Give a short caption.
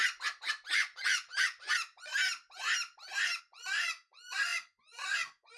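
Predator hand call blown to imitate prey in distress.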